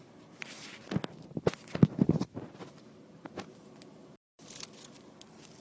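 Irregular clicks, knocks and rustling of handling noise inside a car's cabin, with a cluster of sharp knocks between about one and two and a half seconds in. A brief cut to silence comes about four and a half seconds in.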